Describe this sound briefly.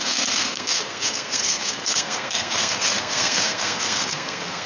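Black plastic strips rustling and crinkling against a bamboo trellis frame, an irregular dense crackle of rubs.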